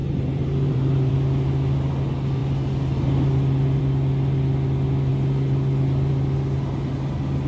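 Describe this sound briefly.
Steady drone of a light helicopter's engine and rotors heard from inside the cabin as it comes in to land: an even low hum with fainter higher tones above it.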